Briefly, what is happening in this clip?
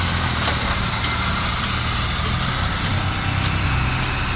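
Engines of the tandem asphalt road rollers running with a steady low drone.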